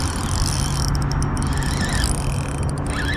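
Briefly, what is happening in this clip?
Spinning reel being cranked to bring in a small hooked crappie. A thin whine comes and goes in short spells.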